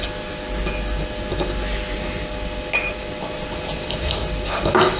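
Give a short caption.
A small kitchen knife slicing crab sticks on a ceramic plate.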